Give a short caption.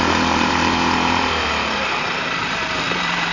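Lehr 5 hp four-stroke propane outboard engine, freshly fitted with a new powerhead, given a little throttle. It speeds up smoothly from idle, holds the higher revs.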